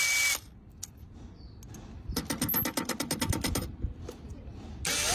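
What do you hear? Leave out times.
Power drill driving a self-drilling screw into a rusty iron weight. Short bursts and knocks come first.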